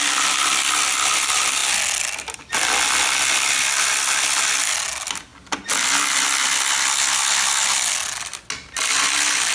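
Cordless electric 1/4-inch drive ratchet with a 5/16 socket running, backing out the screws of a Briggs & Stratton twin-cylinder engine's blower housing. It runs in four spells of two to three seconds each, with short breaks between.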